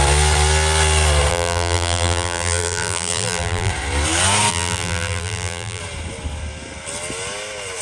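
Polaris snowmobile engine, loud and steady at first, then revving up and down several times as the machine pulls away, growing steadily fainter.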